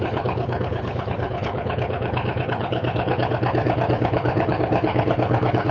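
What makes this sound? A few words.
boat engine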